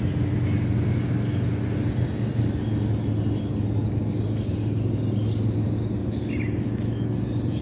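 A steady low mechanical hum, as of an engine or motor running nearby, with a few faint bird chirps over it.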